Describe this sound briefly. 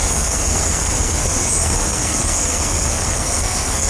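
Tropical rainforest insect chorus: a steady, high-pitched drone of many insects, with a few short faint chirps over it, and a low rumble underneath.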